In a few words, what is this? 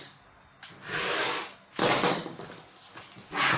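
utility knife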